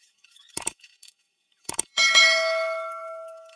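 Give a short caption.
Metal clicks while parts are handled.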